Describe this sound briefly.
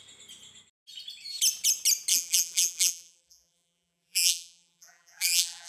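Fischer's lovebird calling: a few sharp single chirps.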